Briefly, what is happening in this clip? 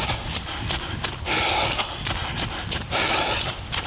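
A runner's heavy breathing.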